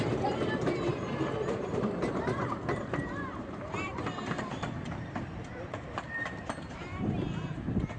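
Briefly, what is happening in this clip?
Passenger cars of a 5/12-scale ride-on railroad rolling past, their wheels making a steady run of clicks on the track. Riders' voices are heard over it.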